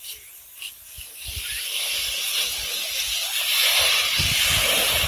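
Small waves washing onto a sandy beach: a steady hiss of surf that swells from about one and a half seconds in, with irregular low thumps and rumble underneath.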